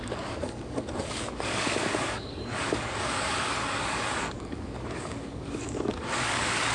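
Foam-packed griddle being slid out of its cardboard shipping box: foam and cardboard scraping against each other in three scraping strokes, a short one about one and a half seconds in, then two longer ones of nearly two seconds each.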